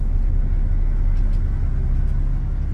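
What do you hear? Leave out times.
Interior drone of an Alexander Dennis Enviro400 bus's diesel engine and Voith automatic gearbox as it drives.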